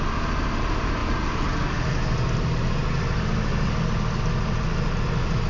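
Tractor engine running steadily as it pulls a full grain cart, a constant low drone.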